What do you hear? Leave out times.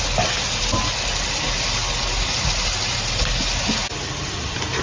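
Saucepan of edamame in broth simmering on a gas burner, a steady hiss.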